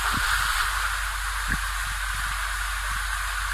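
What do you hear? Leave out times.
A boy jumping into a swimming pool.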